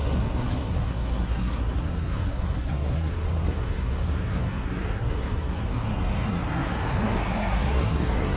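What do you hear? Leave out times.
A car driving on a wet, slushy road, heard through a camera mounted outside the car: steady tyre hiss and road rumble with wind buffeting the microphone.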